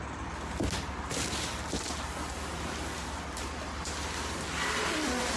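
A large bubble-wrapped cardboard package being handled: two sharp knocks about one and two seconds in, and plastic rustling that swells near the end.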